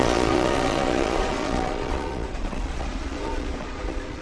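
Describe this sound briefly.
A group of trains running on the track.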